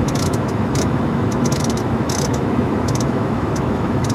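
Soft, irregular clicks of the infotainment controller as a menu list is scrolled, a few a second, over a steady low hum in the car's cabin.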